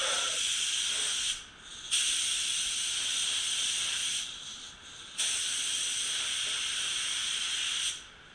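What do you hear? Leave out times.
SATAJET RP spray gun hissing as compressed air atomises base coat, in runs that start and stop as the trigger is pulled and released.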